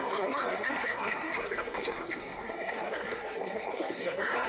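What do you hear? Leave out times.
Many girls' voices chattering and talking over one another.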